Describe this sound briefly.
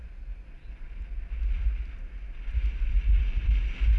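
Snowboard sliding down packed snow, with wind buffeting the microphone; the rumble and hiss build as the rider picks up speed.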